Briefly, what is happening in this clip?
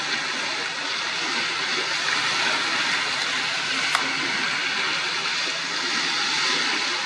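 Steady shoreline background: small waves lapping and wind, a continuous even noise with no distinct bird calls.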